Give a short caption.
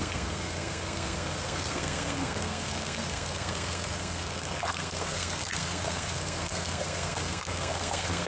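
Small waves lapping and splashing against a rocky shore, with scattered sharper splashes over a steady low hum.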